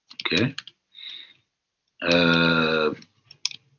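A man's drawn-out hesitation sound, held on one pitch for about a second, is the loudest thing. Around it come a few sharp clicks from a computer's keys or trackpad as code is edited: one at the start and a small cluster near the end.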